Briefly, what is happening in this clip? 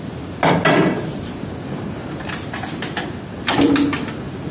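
Household knocks and clatter.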